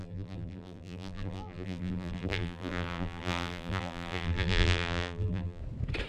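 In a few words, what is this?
footsteps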